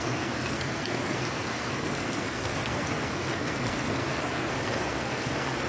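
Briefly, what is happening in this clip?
Heavy rain falling steadily on trees and foliage, an even hiss with a few sharp drop ticks now and then.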